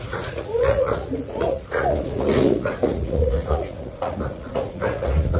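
Young performers' voices making short, sliding whimpering and animal-like cries, several in a row.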